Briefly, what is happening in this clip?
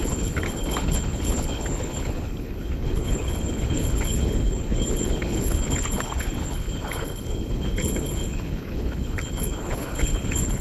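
Mountain bike riding downhill on a dirt singletrack, heard from a camera on the bike: wind rushing on the microphone, tyres rolling over loose dirt and rocks, and frequent short clicks and knocks from the bike rattling over bumps.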